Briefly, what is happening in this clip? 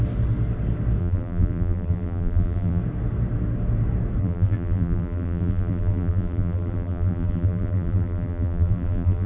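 A steady low hum.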